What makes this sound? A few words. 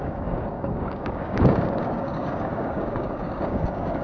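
skateboard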